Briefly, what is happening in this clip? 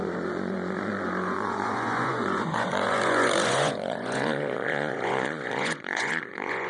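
Off-road race dirt bike approaching at speed.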